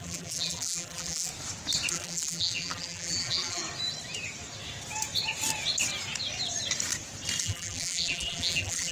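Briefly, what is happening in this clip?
Large silver carp being cut into pieces on a bonti, a fixed upright curved blade: many sharp crunches and wet clicks as flesh, scales and bone are pushed through the blade. Small birds chirp in several short runs in between.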